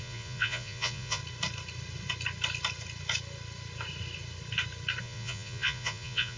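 Near-quiet room with a low steady hum and faint, irregular clicks and taps, one to three a second, from hands working a computer's input devices.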